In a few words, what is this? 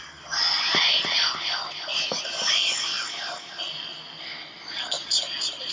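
whispering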